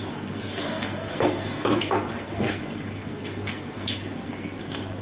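Clinks and scrapes of eating by hand from steel plates, with a cluster of louder clinks about one and a half seconds in, over a low steady hum.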